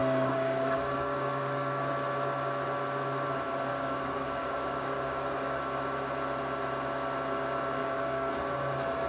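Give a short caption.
Case 580C backhoe's engine running steadily at idle.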